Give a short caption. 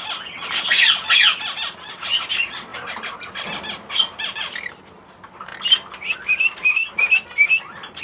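Caged parrots, a green-cheeked conure among them, squawking and chirping in repeated short calls, with two quick runs of chirps.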